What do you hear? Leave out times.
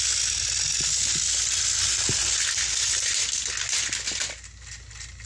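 Motorized Thomas & Friends toy train engines whirring as they push against each other on plastic track. The whirring is high-pitched and comes in stretches broken by two short lulls, with scattered clicks and clatter.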